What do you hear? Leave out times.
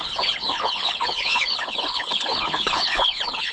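A flock of chickens: many chicks peeping in a dense, continuous high-pitched chatter, with hens clucking among them.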